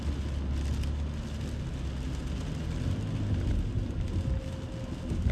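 Steady low rumble of a moving car, with an even hiss over it.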